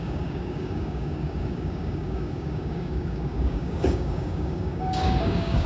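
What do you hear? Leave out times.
Hankyu train's passenger doors opening at a station stop: a sharp click.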